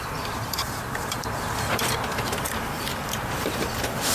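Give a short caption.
Small metallic clicks and clinks from hand tools and parts being worked loose in a car's engine bay.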